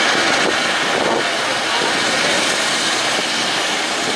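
Boeing 747's four jet engines at high thrust as the jet climbs away after takeoff, a steady rushing rumble that slowly fades.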